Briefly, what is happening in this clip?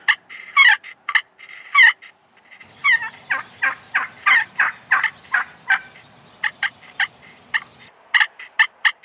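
Friction turkey call worked with a wooden striker, giving short turkey yelps and clucks.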